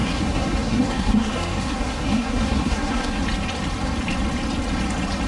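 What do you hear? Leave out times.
Heavy rain from a thunderstorm falling, with rainwater pouring and splashing in a steady rush.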